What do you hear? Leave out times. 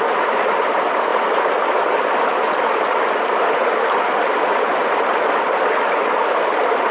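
Small, shallow forest stream flowing over its bed: a steady, even rush and babble of water that holds the same level throughout.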